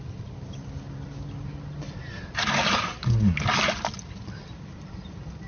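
Two short, loud breathy bursts close to the microphone, about two and a half and three and a half seconds in: a person exhaling hard, the second breath carrying a falling voiced sound.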